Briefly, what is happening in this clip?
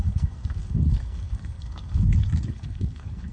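Fish wriggling in shallow muddy water: wet splashing and squelching with small crackles, and a few heavier sloshes.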